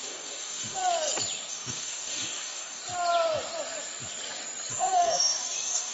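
A bird's short descending call, repeated three times about two seconds apart, over a faint steady high insect drone.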